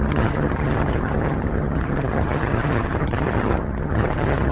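Heavy wind buffeting the microphone of a camera mounted on a grounded quadcopter: a loud, steady rumble.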